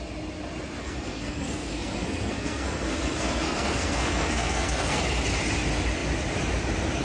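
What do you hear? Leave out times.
Freight train cars, covered hoppers and autoracks, rolling past on the rails.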